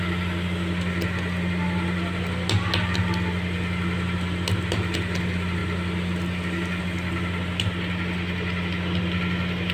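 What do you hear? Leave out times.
Steady low hum from a fan or electrical equipment, with a few faint soft taps as an oiled hand pats stuffed poli dough flat on a board.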